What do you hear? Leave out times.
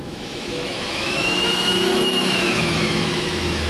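CNC plasma cutting machine's drive motors running with a steady hum.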